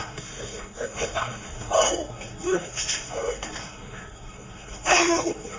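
A baby babbling in short separate sounds, breaking into a brief giggle about five seconds in.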